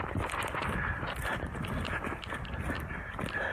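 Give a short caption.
Footsteps crunching and rustling through a moss-and-lichen forest floor as a person moves quickly, mixed with clothing rustle and handling knocks on a handheld camera, a dense run of small clicks and crackles.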